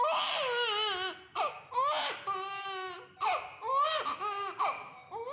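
An infant with a high-grade fever crying hard: a string of loud wails, each about a second long, rising then falling in pitch, with short breaks for breath between them.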